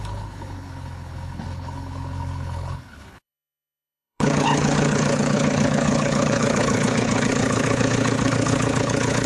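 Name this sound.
engine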